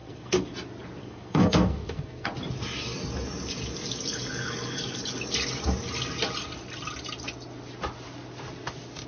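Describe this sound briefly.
Water sloshing and dripping in a stainless steel pot as pork belly pieces are set into it by hand, with a few knocks.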